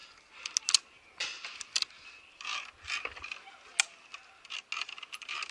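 Steel carabiners of a ropes-course safety lanyard clicking and scraping on the steel safety cable: many sharp, irregular metallic clicks.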